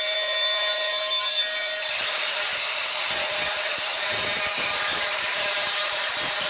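Oscillating multi-tool with a diamond-grit grout-removal blade scraping old grout out of the joints between floor tiles: a steady high buzz with gritty scraping, which gets rougher about one and a half seconds in as the blade bites harder.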